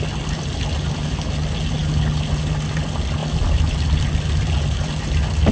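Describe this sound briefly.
Water lapping and trickling against a boat hull.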